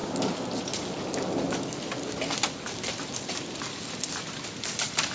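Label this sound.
rain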